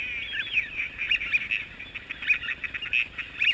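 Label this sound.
birds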